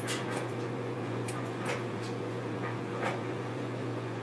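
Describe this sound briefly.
Haircutting scissors snipping hair, a handful of short separate snips spread irregularly through, over a steady low hum.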